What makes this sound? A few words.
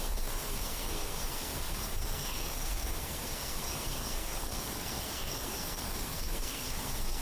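insects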